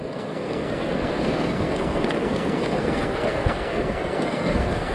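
Steady rush of fast-flowing river current, with some wind on the microphone.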